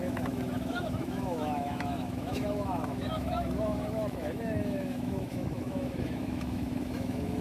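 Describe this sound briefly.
A fishing boat's engine running with a steady, even hum.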